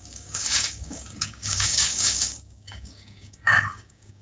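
Fine sev and crushed papdi poured from a steel bowl onto puffed rice in a glass bowl: two dry, crisp rustling pours, then a single sharp knock near the end.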